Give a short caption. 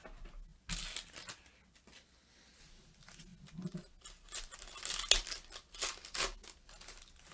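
Foil trading-card pack being torn open and its wrapper crinkled, with cards sliding against each other.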